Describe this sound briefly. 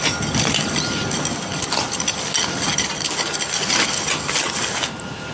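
Hand-pushed wheel hoe with Terrateck bio-disques running through the soil, giving faint scattered metallic clicks and rattles.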